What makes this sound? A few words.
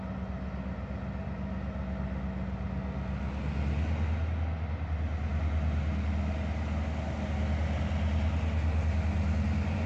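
diesel locomotive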